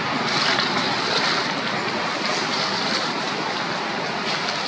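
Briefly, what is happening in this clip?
Steady, even outdoor hiss like wind, with a few faint short crackles of dry leaves as a long-tailed macaque picks through and walks over leaf litter.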